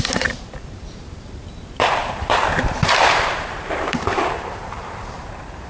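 Shotgun shots: a few sharp bangs from about two to four and a half seconds in, the louder ones trailing off in an echo. Light clicks and knocks come before them.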